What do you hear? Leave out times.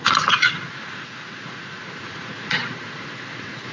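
Scattered sharp clicks and knocks, as from handling things at a desk.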